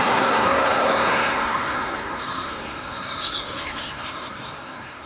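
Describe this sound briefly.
A car passing close by, its tyre and engine noise peaking early and fading steadily as it drives away. As it fades, birds chirp faintly.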